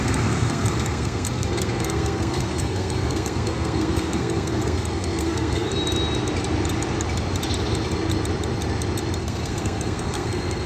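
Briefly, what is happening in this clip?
KiwiRail DX class diesel-electric locomotive idling with a steady low rumble as it is turned on a railway turntable.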